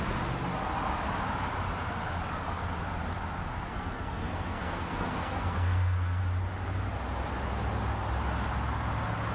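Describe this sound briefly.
Road traffic on a city street: cars passing, with a steady low rumble.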